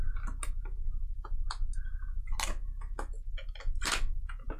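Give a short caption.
Trading cards and card packs being handled on a table: irregular quick clicks and taps with a few short rustles.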